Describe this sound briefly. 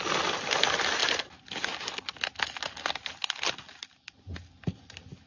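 Small pieces of dry cat food spooned from a plastic tub into a glass bowl on a kitchen scale: quick clicks and clinks of the pieces and the plastic scoop against the glass, broken by short pauses.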